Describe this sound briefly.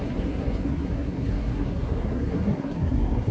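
Canal tour boat's engine running with a steady low hum as the boat passes close, with faint voices.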